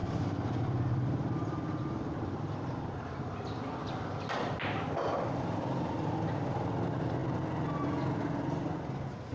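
A pool shot: two sharp clicks of billiard balls striking, a little under a second apart, the second the louder, over a steady low background rumble.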